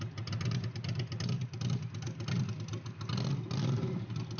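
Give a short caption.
Ducati Monster 600's air-cooled V-twin running with no exhaust fitted, loud and open.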